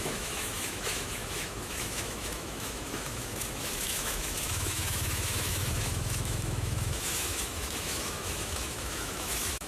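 Dry grass thatch panels rustling and scraping as they are lifted and set against a bamboo frame, with crunching footsteps on dry leaf litter; the rustling is loudest at the start.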